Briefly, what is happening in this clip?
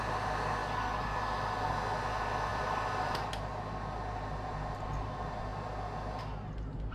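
Electric heat gun running with a steady whirring blow.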